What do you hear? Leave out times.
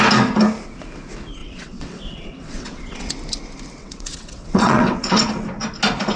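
Steel hardware clicking and rattling against a steel tractor loader bucket as bolts, flat washers and nylock nuts are fitted by hand to mount bolt-on hooks. The clatter goes in spells.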